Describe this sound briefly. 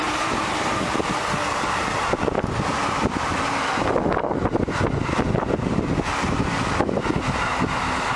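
Two JR East E531 series electric trains passing each other at speed.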